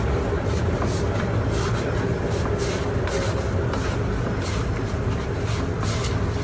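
Hands tossing pork pieces in cornstarch in a stainless steel bowl: soft, irregular rustling and scuffing of the powdery coating, with a few faint clicks against the bowl.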